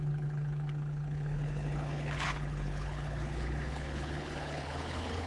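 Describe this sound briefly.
Motorhome engine running as the vehicle pulls away and drives off.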